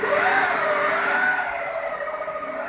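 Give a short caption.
A few light clicks at the control knob.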